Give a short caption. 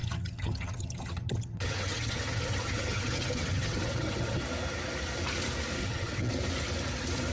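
Hands squishing raw marinated chicken in a plastic bowl, with small wet clicks over a steady low hum.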